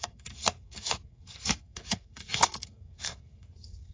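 Tarot deck being shuffled by hand: a string of irregular crisp card slaps and riffles, the loudest about two and a half seconds in, that stops a little after three seconds.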